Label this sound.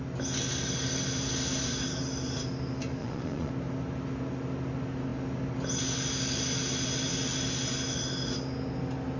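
laser welder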